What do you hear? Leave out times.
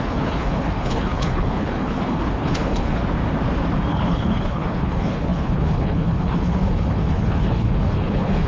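Road traffic alongside a sidewalk: a steady rumble of cars.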